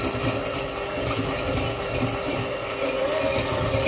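Electric hand mixer running steadily, its whisk beating a thin liquid mixture in a glass bowl.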